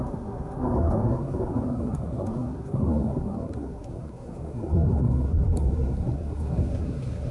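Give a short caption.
Thunder.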